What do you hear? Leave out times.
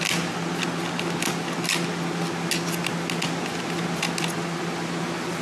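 Scattered small plastic clicks and taps as fingers work a flat ribbon cable and its connector inside an opened Asus Eee PC netbook, over a steady low hum.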